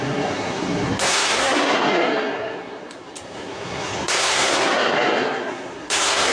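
Three single gunshots on an indoor shooting range, about half a second in, about three and a half seconds in and near the end, each with a long echoing decay.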